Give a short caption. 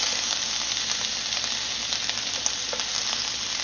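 Seasoned deodeok root strips sizzling in a dry frying pan over low heat.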